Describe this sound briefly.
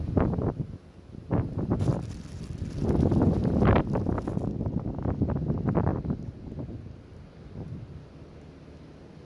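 Wind buffeting the microphone in uneven gusts, with several short knocks and a spell of close rustling from hands handling the line and hook near the microphone.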